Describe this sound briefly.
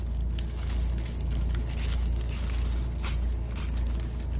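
Small clear plastic bags of diamond painting resin drills crinkling and rustling as they are handled, with many small crackles throughout. A steady low hum runs underneath.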